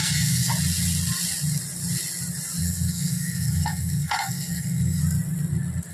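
Butter and bhaji sizzling on a hot tawa as pav buns are pressed down to toast, over a steady low hum. A couple of light taps come about three and a half seconds in.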